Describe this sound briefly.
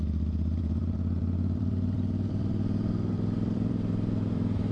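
Royal Enfield Interceptor 650's parallel-twin engine through an Atom full-system exhaust, heard from the rider's seat while riding in traffic.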